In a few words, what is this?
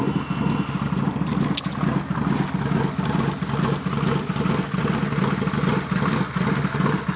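motorcycle engine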